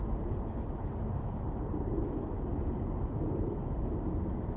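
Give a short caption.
Steady low outdoor background rumble.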